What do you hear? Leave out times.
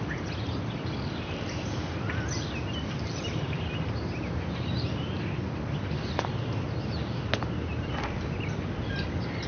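Outdoor ambience of small birds chirping and twittering over a steady low hum of city traffic, with a few faint clicks.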